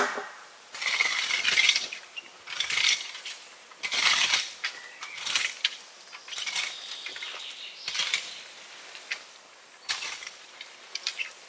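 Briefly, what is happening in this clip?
Hand work on materials: irregular knocks and clinks.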